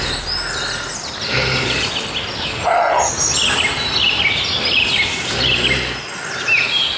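Songbirds singing and chirping over a quiet outdoor background, with one short, louder mid-pitched sound about two and a half seconds in.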